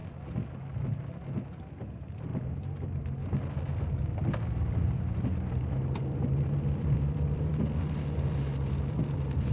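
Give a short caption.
Heavy rain pelting the roof and windshield of a moving car, heard from inside the cabin over the low, steady hum of the engine.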